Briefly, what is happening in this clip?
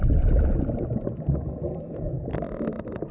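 Underwater scuba breathing.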